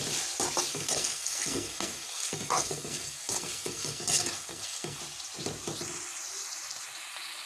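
A slotted metal spatula scrapes and knocks against a metal pan, stir-frying chicken, cabbage and green chillies in hot oil, over a steady sizzle. The stirring stops about six seconds in, leaving only the sizzle.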